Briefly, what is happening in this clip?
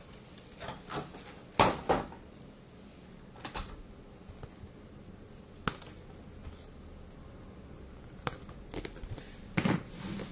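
Hard plastic Plarail toy train track pieces clicking and knocking together as they are handled and unpacked, with the rustle of a plastic bag.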